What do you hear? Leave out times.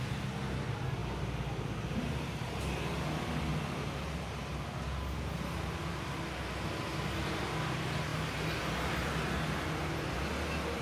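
Steady street traffic noise: a constant low rumble of passing vehicles with a general outdoor hum.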